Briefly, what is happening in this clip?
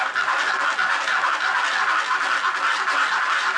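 150-grit sandpaper rubbed back and forth in quick strokes over the cut aluminum edge of a bottle, smoothing the rim so it seals well.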